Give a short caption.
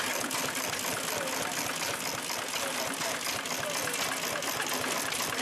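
McCormick-Deering Model M hit-and-miss engine running steadily, driving a flat belt to a McCormick-Deering corn grinder that is grinding corn, with a dense, rapid mechanical clatter.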